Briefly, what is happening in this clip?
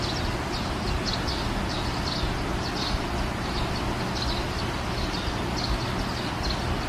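Small birds chirping repeatedly over steady background noise.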